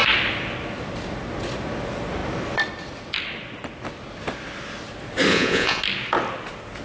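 Snooker balls clicking: the cue tip strikes the cue ball and the balls knock together in sharp single clicks a second or so apart, with a quick cluster of clicks near the end as a red is potted.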